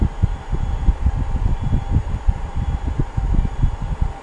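A fan running steadily, with a faint high whine over an uneven low rumble.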